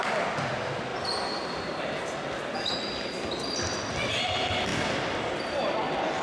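Indoor football game in a sports hall: trainers squeak sharply on the hall floor again and again, the ball is kicked with a few sharp knocks, and indistinct voices and calls echo through the large hall.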